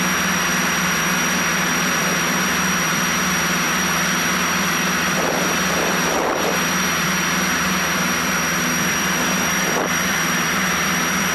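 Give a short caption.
Piper Seneca's twin piston engines and propellers droning steadily in cruise, heard inside the cabin. A thin, steady high whine runs over the drone.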